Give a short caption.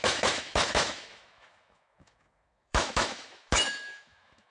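Handgun shots fired in quick strings of two to six, about twenty in all, with gaps while the shooter moves. A steel target rings after one of the shots.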